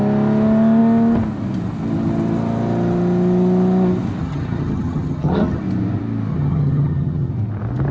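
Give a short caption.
Porsche 718 GT4's 4.0-litre flat-six through an aftermarket race exhaust and sport headers, accelerating hard. The revs climb and drop back at each gear change, several times, heard from inside the cabin.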